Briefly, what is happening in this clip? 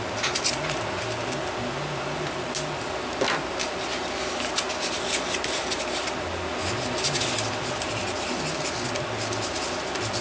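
Scattered small clicks and scratches from handling JB Weld epoxy tubes and stirring the two-part epoxy with a stick on a paper plate, over a low steady hum.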